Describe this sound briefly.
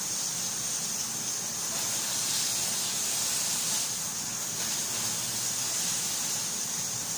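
Steady high-pitched hiss.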